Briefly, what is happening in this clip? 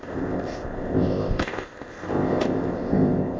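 Footsteps crunching through snow and brushing through sagebrush, with a few sharp clicks and snaps from the shotgun and twigs.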